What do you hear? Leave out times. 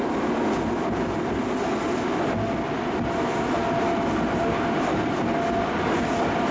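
Yokohama Municipal Subway 3000A train heard from inside the car, running at speed through the tunnel: a steady rumble of wheels on rail with scattered clicks and a thin whine from its Mitsubishi GTO-VVVF traction inverter.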